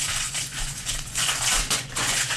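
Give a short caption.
Trading-card pack wrappers crinkling and tearing as packs are opened, with cards handled and shuffled. The rustling is continuous and broken by many short, sharp clicks.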